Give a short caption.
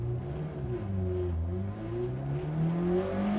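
Peugeot 106 Rallye's engine heard from inside the cabin, driven hard on a circuit: the revs climb and fall back several times as it changes gear and brakes for corners.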